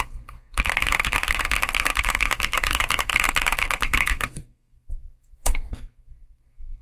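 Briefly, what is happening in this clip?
Fast typing on a MOD007 mechanical keyboard with CIY Asura Pre Advanced tactile switches and double-shot ABS keycaps.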